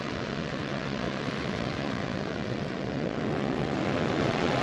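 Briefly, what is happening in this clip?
Ocean surf breaking and washing up a sandy beach.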